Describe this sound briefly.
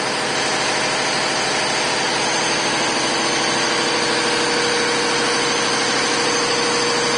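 Large Cummins diesel generator set running at a constant speed, a loud, steady machine noise with a constant hum.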